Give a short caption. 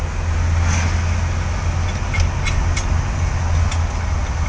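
Car driving, heard from inside the cabin: a steady low engine and road rumble.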